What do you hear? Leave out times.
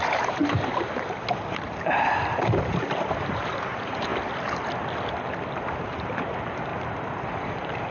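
Strong wind and choppy waves slapping against a small outrigger canoe at sea, a steady rushing wash.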